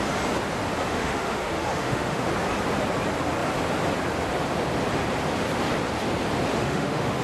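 Sea surf breaking on a sandy beach, a steady, loud rush of waves.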